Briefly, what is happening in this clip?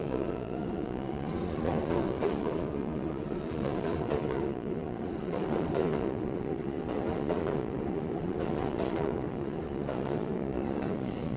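New York City subway train running through the station.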